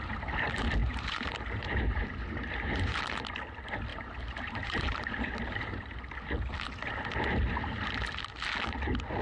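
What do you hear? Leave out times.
Gusty wind buffeting the microphone with a low rumble.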